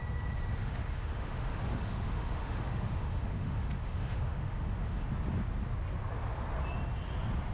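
Steady city street traffic noise heard from a moving bicycle: a continuous low rumble of passing cars and buses, with a few faint short high tones over it.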